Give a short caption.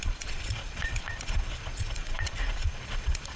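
Bicycle rolling over bumpy sandy dirt, heard from a handlebar-mounted camera: a steady low rumble of wind and ground noise, with a few sharp metallic clicks from the bike jolting over bumps, some ringing briefly.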